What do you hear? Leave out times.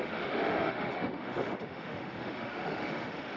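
Air France Airbus A319's twin CFM56 turbofan engines at takeoff thrust during the takeoff roll.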